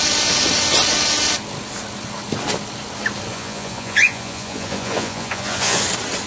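A steady electrical hum that stops about one and a half seconds in, then a short, high, rising squeak about halfway through, with a fainter squeak just before it.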